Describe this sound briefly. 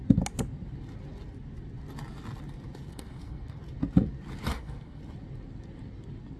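Parcel being unwrapped by hand: a plastic mailer bag, bubble wrap and a cardboard box rustling, crinkling and scraping, with a few sharp knocks as things are set down or bumped on the desk.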